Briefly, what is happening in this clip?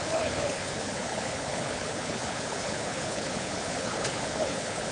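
Steady, even rushing of splashing fountain water, unbroken throughout with no gusts.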